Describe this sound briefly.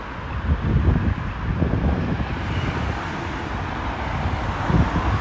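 Road traffic: cars driving past at a city intersection, a continuous hiss of tyres and engines.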